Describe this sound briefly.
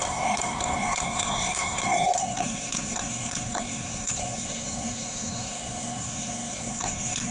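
Electromagnetic hum of an IBM Deskstar ('DeathStar') 7200 RPM hard drive's spindle motor and head voice coil, picked up by a telephone-listener induction coil.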